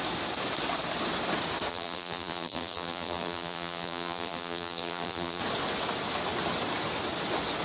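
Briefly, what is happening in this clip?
Steady rain hiss at night, with scattered sharp ticks.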